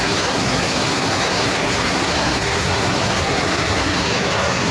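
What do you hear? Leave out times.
A steady, even rushing noise that holds at one level throughout, with no distinct events.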